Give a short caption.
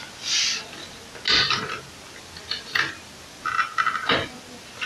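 Plastic monitor stand base being unscrewed by hand. Scattered sharp clicks come first.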